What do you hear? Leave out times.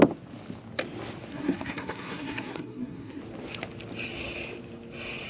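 A spinning fishing reel being handled and cranked: a few sharp clicks and knocks of the tackle.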